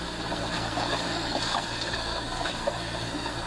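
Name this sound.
water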